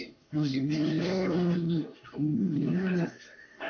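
A dog growling twice in long, steady growls, the first about a second and a half long and the second about a second, while she plays with a treat.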